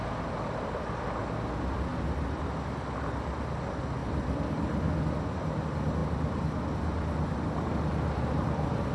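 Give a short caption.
Ohio Central locomotive 2162's diesel engine running with its stone train, a steady low rumble that holds at an even level, with faint higher tones coming and going.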